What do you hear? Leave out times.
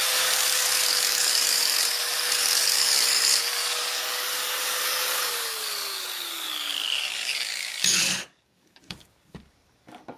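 Angle grinder grinding an aluminium full roller rocker arm clamped in a vise: a steady motor whine under the hiss of the disc on metal, cutting clearance into the rocker body so it no longer hits the rocker stud.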